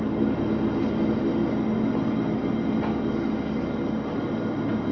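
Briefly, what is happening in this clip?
Dark ambient drone soundtrack: a steady low rumbling hum with held tones.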